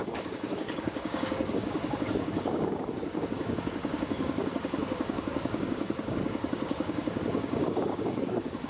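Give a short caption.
Tractor engine running steadily with a fast, even chugging as it pulls a loaded passenger trailer along a dirt road.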